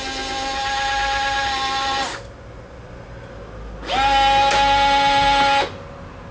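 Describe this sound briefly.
Loqed Touch smart lock's motor module running through its self-calibration: two runs of a steady motor whine as it drives the lock mechanism.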